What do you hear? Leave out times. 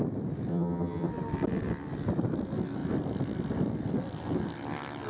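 Several off-road motorcycles racing on beach sand, their engines running together and growing louder and softer as the bikes pass.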